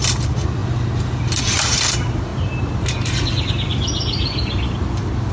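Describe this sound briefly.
Clicks and a short scraping rustle as a recurve bow and archery gear are handled, over a steady low hum.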